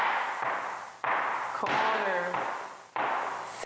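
Flamenco shoes striking a wooden floor, marking time in threes: seven evenly spaced stamps, a little over one and a half per second, with the first of each group of three louder.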